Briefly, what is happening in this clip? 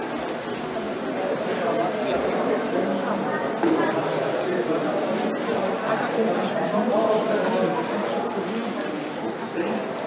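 Many voices talking and calling over one another in a large, echoing hall: cornermen and crowd at a cage fight.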